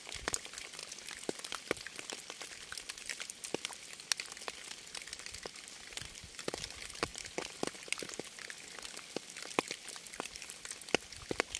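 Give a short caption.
Steady rain, a dense patter of separate drops landing close by over a constant hiss.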